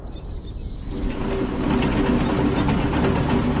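A steady hiss that fades in over the first second or two and then holds, with faint tones and light ticks beneath it.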